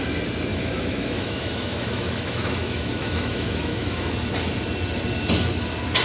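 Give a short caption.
Steady low rumble of shop machinery noise, with a few scattered sharp clicks as a metal ice cream scoop digs into and knocks against steel pans in a display freezer.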